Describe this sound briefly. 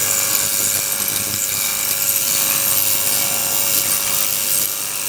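Ultrasonic transducer running in a beaker of water: a steady hiss with a steady mid-pitched tone through it, from the driven water and its cavitation bubbles.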